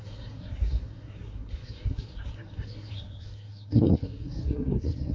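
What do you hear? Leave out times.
Birds chirping and twittering over a low steady hum.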